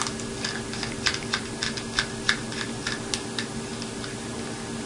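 Small screwdriver backing a tiny screw out of a clear acrylic clock case: faint, irregular little clicks and ticks as the tool works the screw and the case is handled.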